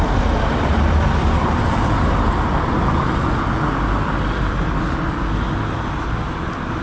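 Steady outdoor street noise: an even, low rumble like car traffic, with no distinct events.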